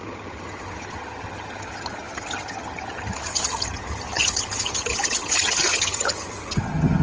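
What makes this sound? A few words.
water splashing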